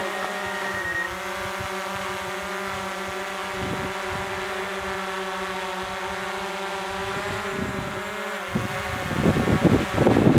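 Small quadcopter drone's four propellers running steadily as it hovers just after takeoff, a steady multi-tone whine with a slight dip in pitch about half a second in. Near the end a louder rushing noise takes over.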